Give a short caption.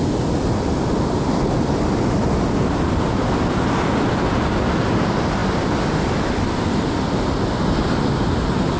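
Surf breaking and washing on a sandy beach, a steady wash of noise with wind rumbling on the microphone.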